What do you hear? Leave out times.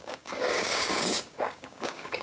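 Close-miked eating sounds: a person chewing and biting kimchi fried rice and kimchi, a steady run of small wet clicks and crunches.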